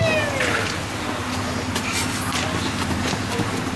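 A child's short, high-pitched call, falling in pitch, right at the start. A quieter stretch follows, with a low steady hum.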